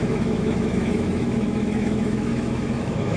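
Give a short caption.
Chevrolet Camaro V8 running at idle through its quad exhaust tips, a steady low rumble echoing off the concrete of a parking garage.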